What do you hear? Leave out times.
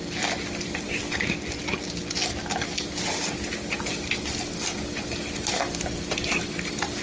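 A Bernese mountain dog chewing corn, with irregular crunches and clicks of teeth on the kernels throughout.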